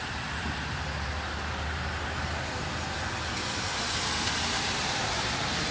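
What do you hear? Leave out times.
An SUV driving along a flooded street.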